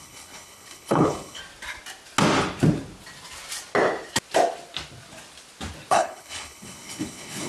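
Split firewood knocking and clattering as pieces are stacked into a woodpile, in irregular single knocks a second or so apart.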